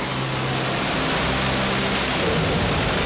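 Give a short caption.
Water curtain pouring down in front of a ride boat.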